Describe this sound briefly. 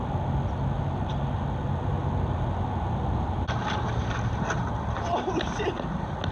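Skateboard on a concrete ledge and ramp: three spells of scraping and wheel roll, each broken by sharp wooden clacks of the board.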